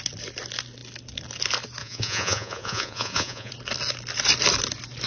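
Foil wrapper of a Pokémon trading-card booster pack being torn open and crinkled in the hands, a steady run of small crackles as the cards are worked out of it.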